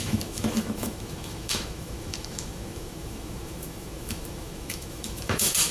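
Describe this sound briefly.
Small clicks, taps and rattles of hands handling a racing-drone frame and fitting its small arm screws.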